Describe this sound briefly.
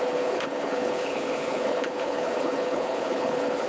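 Steady machinery and ventilation noise of an engine-room workshop: a constant whooshing drone with a steady hum in it. Now and then faint clicks of small metal pump parts being handled.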